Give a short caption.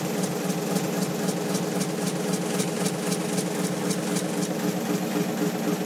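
1930 Fairbanks Morse 450 hp six-cylinder two-stroke diesel engine running steadily, with a fast, even mechanical beat.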